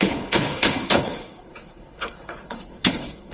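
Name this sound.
hammer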